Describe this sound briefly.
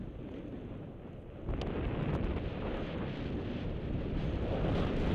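Wind rushing over the action-camera microphone and the snowboard sliding over snow as the rider speeds downhill.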